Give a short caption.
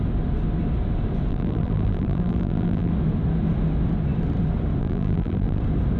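Car wash tunnel's high-powered air dryers blowing on the car, a loud steady roar with a low hum, heard from inside the car's cabin.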